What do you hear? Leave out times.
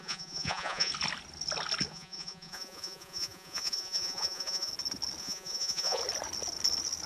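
River water splashing and sloshing in irregular bursts in the shallows as a hooked fish is played on a feeder rod and thrashes at the surface near the bank.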